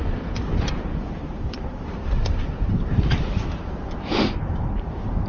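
Wind rumbling on the microphone high on an open platform, broken by a few light clicks and rustles of harness hardware and clothing, and a short swish about four seconds in.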